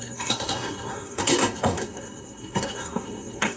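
Small metal frying pans knocking and clattering against the stove's burner grates as they are handled and shifted, several sharp knocks spread through the clip. Behind them runs the steady high trill of crickets.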